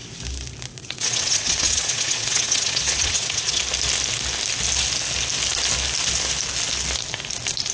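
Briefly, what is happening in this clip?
Plastic packaging crinkling as a pack of gyoza is handled and opened.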